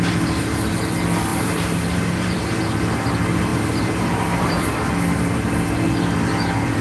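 Steady outdoor background noise with a low, even hum under it, cutting out for a split second near the end.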